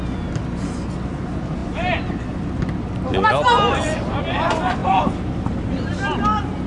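Players and spectators shouting across the field during soccer play: a call about two seconds in, a cluster of shouts around the middle, another near the end. A steady low rumble runs underneath.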